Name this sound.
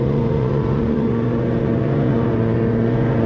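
snowmobile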